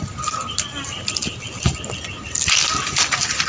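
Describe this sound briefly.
Dry leaves and branches rustling and crackling in bursts, with scattered snaps and clicks in between.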